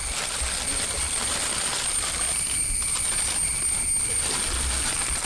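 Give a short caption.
Plastic instant-noodle wrappers crinkling and tearing as packets are opened, with dry noodle blocks and crumbs clattering and ticking onto a metal tray.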